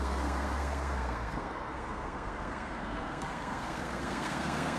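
A car driving over the railway crossing, with tyre and engine noise, and road noise building louder near the end.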